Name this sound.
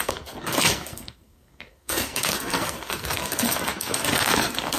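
plastic bag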